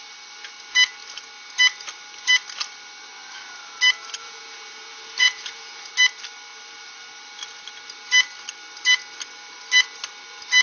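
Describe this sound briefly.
Homemade spot welder, built from a microwave-oven transformer, making one spot weld after another on stainless-steel sheet.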